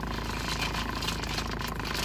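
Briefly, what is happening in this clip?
Steady hum of a car idling, heard from inside the cabin, with chewing and mouth noises coming and going over it.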